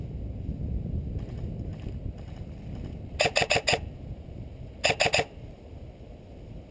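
Airsoft rifle firing two quick strings of shots, about four and then three sharp cracks in rapid succession, a second and a half apart.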